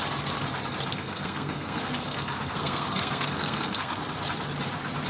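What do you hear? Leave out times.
Model train of tank wagons running on the track: a steady hum with light wheel clicks and rattle over the rail joints.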